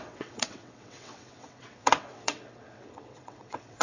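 A handful of sharp plastic clicks and taps from a laptop keyboard being pried at its top latch with a small flathead screwdriver and pressed back into place. There are about five clicks, irregularly spaced, two of them close together about two seconds in.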